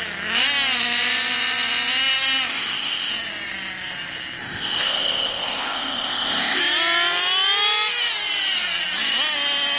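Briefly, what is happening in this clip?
Several nitro-powered RC buggy engines running at high revs, their shrill whine rising and falling over and over as the throttle opens and closes, with more than one engine heard at once.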